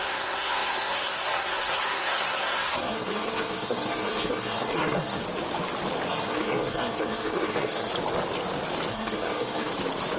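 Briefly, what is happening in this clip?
Pond water churning and splashing as a dense mass of feeding catfish thrash at the surface while feed pellets are poured in, a steady rain-like hiss.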